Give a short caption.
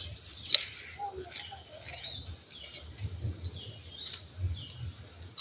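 Knife blade chopping and scraping rotten bark and wood out of a stem-canker wound on a durian trunk. It starts as light scraping and picking.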